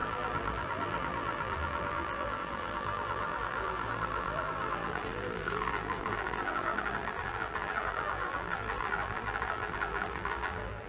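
Car's starter going 'tec tec' in a rapid run of clicks as the key is held to start, with the engine not catching: a starting-system fault. It weakens about ten and a half seconds in and cuts off near the end.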